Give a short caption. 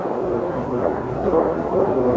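Jet airliner engine noise.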